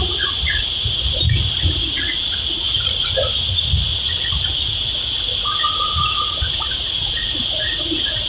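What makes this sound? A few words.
insects and birds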